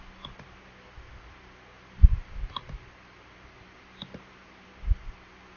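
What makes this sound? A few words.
computer mouse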